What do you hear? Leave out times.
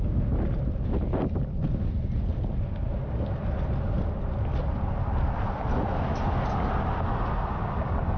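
Wind buffeting the microphone of a moving bicycle rider, a steady low rumble, with a few light clicks.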